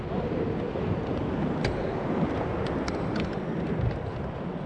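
Wind buffeting the microphone over water lapping at a kayak hull, with a faint wavering tone in the first second and a half and a few sharp clicks of handling about two and three seconds in.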